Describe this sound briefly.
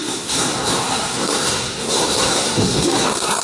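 Airsoft fire in a skirmish: short runs of sharp clacks, a few scattered ones early.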